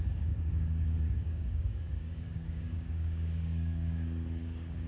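Jet airliner engines rumbling steadily across the airfield, a continuous low rumble with a faint high whine that falls in pitch over the first couple of seconds.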